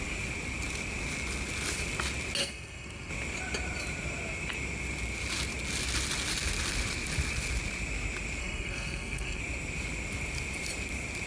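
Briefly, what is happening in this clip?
Steady high drone of insects in the forest, with scattered small crackles from the wood campfire and the rustle of a plastic bag being handled.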